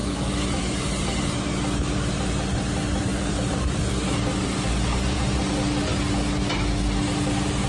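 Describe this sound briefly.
Steady stovetop hiss with a faint low hum from a gas stove, as grated bottle gourd heats in a nonstick saucepan.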